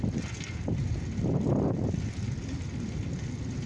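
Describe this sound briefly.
Wind buffeting the microphone of a handlebar-mounted phone on a moving bicycle: a loud, low rumble that swells and eases in gusts.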